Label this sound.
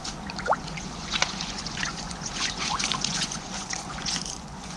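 fish splashing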